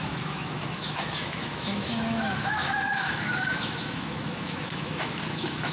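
A rooster crowing once, faintly, about one and a half seconds in and lasting about a second and a half, with a few light clicks around it.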